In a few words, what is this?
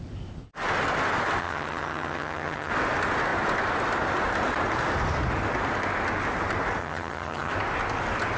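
applause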